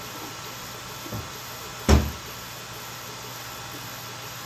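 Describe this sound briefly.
V-King 400 CoreXY 3D printer running a print, with a steady hum from its fans and motors. Several knocks sound over it.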